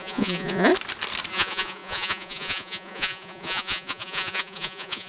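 Hands patting and pressing biscuit dough flat on a parchment-lined baking sheet: a run of quick, irregular soft taps, with the parchment crinkling.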